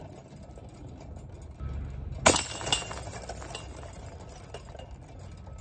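A disc golf disc strikes the hanging steel chains of a basket about two and a half seconds in, setting them clinking and jangling; the ringing fades over a second or so as the disc drops into the basket.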